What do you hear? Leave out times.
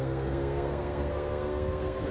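Yamaha 9.9 tiller outboard motor pushing a small boat.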